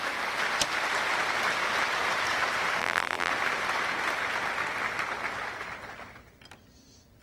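Audience applauding, swelling in at once, holding steady for about six seconds and dying away about six and a half seconds in. A few faint clicks follow near the end.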